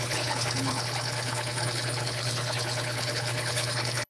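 Chicken pieces simmering in broth in a wok, a steady fine bubbling and crackle over a constant low hum from the stove. The sound cuts out for a moment near the end.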